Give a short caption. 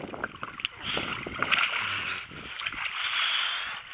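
Water splashing and sloshing as a hooked channel catfish thrashes at the surface and is scooped into a landing net. The splashing comes in uneven surges, with a few light knocks.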